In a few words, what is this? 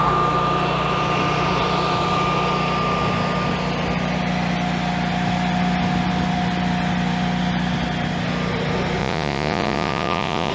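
generator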